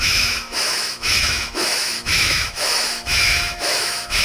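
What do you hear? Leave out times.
Forceful, bellows-like nasal breathing through one nostril, the other held closed.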